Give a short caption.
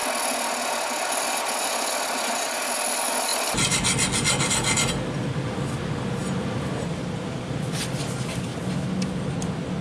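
Steel saw-blade stock being worked with tools.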